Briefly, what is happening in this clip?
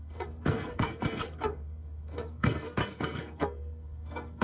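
Pile-driving hammer blows on a precast reinforced concrete pile.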